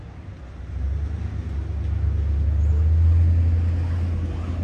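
Low engine rumble of a vehicle on the street, swelling about half a second in and staying loud, with a few faint high bird chirps near the end.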